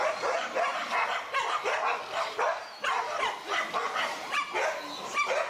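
Dogs barking and yelping in a rapid string, about three calls a second, during a dog fight in which a Rottweiler and a Doberman maul another dog.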